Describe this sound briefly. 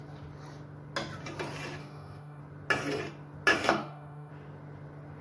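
Metal spoon scraping and knocking against the inside of a stainless steel pot while stirring vermicelli cooking in milk: a few separate strokes.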